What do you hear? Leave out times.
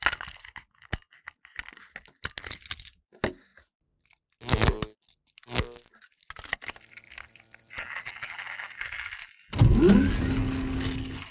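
Plastic clicks and knocks of a battery-powered toy train engine being taken apart, its body shell pried off the chassis. This gives way to a steadier noise.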